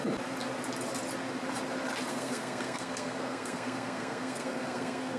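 Steady hum of an electric fan running in a small room. A few faint crinkles and clicks come from a plastic candy bag being handled.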